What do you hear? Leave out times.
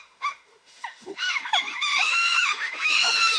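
Chimpanzees calling.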